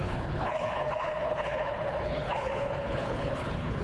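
A dog barking while it runs an agility course, over a steady tone and a low rumble from the arena.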